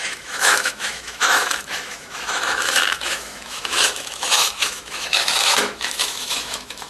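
Cardboard core crumpling and tearing as it is squeezed and twisted out of the centre of a roll of blue shop towels, in a run of irregular crinkling noises.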